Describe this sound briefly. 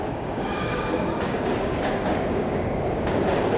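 SEPTA Market-Frankford Line subway train (Kawasaki M-4 cars) pulling out of the platform.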